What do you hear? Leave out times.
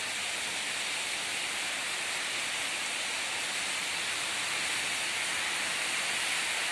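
Heavy rain falling, with water running off: a steady, even hiss.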